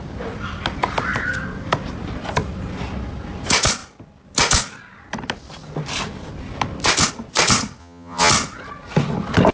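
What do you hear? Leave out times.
Hammer knocking on pine boards: a few faint clicks.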